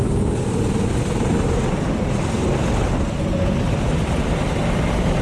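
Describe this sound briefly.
Onboard sound of a racing kart's engine running hard, its pitch rising and falling as it speeds up and eases off, with other karts' engines close around it.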